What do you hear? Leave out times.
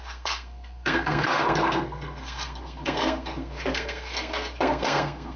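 Handsaws being laid down and moved about on a wooden workbench.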